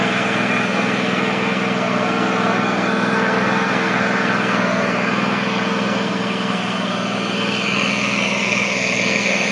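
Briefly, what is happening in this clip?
A machine engine running steadily, an even hum that holds without rising or falling.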